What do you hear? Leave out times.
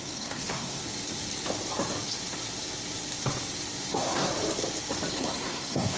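Food sizzling and frying in a pan, a steady hiss.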